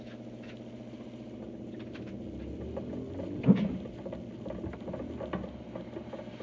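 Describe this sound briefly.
Samsung front-loading washing machine turning its drum: a steady motor hum with soft patter and thumps as the laundry tumbles and drops.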